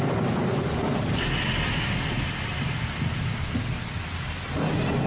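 Heavy rain pouring over a deep, continuous rumble of thunder, with a sudden crack about a second in.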